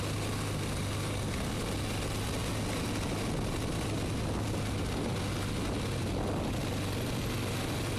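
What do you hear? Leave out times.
Quad bike engine running steadily on the move over a dirt track: a constant low hum under an even rush of noise, with no change in pace.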